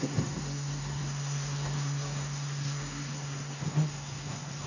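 Taco meat sizzling on a comal with a steady low hum underneath, a few light knocks, and a louder bump about four seconds in.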